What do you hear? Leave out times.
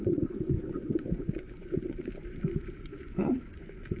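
Water sloshing and gurgling, with irregular knocks and splashes throughout.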